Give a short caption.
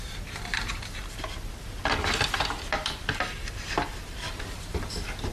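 Hard plastic parts of a toy cash register clicking and knocking as its drawer tray is handled and fitted back into the housing.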